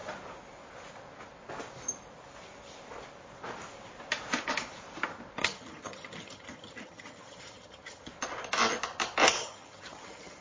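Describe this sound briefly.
Plastic air filter housing being handled and pushed back into place: irregular clicks, knocks and rattles of hard plastic.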